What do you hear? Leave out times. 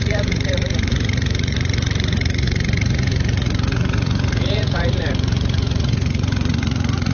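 Small wooden passenger boat's engine running steadily under way.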